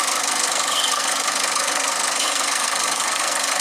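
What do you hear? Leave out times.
Ford Figo's Duratorq TDCi diesel engine idling steadily.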